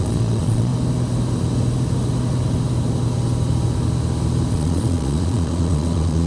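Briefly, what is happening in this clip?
Cessna 180's six-cylinder piston engine and propeller running steadily, heard from inside the cabin as a constant low hum.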